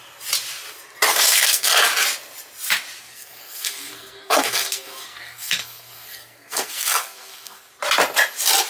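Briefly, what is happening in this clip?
Irregular metallic clinks, taps and knocks of sheet-metal parts and tools being handled and worked, a few with a short ring.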